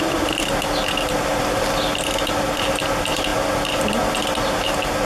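Light clicking and rattling of a small 3D-printed resin model's suspension mechanism as it is handled and worked by hand, the small parts ticking in irregular clusters.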